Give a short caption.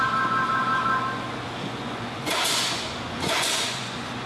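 Pliers and a soldering iron clicking and knocking against the metal terminals of an RF95 control box as its windings are unsoldered, about eight sharp clicks over a steady low hum.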